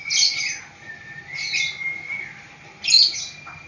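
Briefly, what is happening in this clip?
Hill myna calling.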